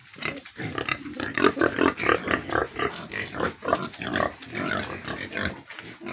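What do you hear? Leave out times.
Pigs and piglets calling.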